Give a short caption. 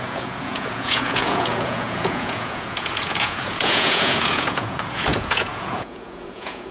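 A door being opened and shut.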